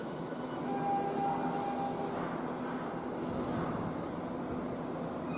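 Subway train pulling into an underground station and braking to a stop, its running rumble overlaid by a steady squealing whine of brakes and wheels for a second or so early in the arrival.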